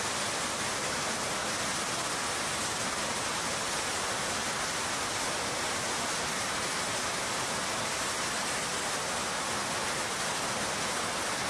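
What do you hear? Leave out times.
Twin jet engines of a two-seat Super Hornet fighter at full power on the carrier catapult, just before launch.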